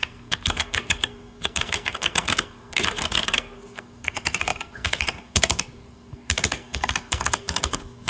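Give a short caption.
Typing on a Logitech G613 mechanical keyboard's Romer-G tactile switches, key presses coming in quick runs with short pauses between. The keys are not clicky, lacking the sharp click of a typical blue switch. Picked up with a clip-on microphone held right over the keys.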